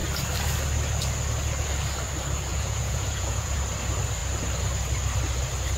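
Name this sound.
insects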